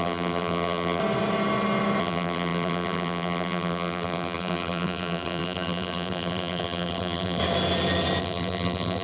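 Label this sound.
motor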